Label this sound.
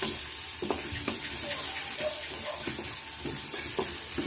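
frying garlic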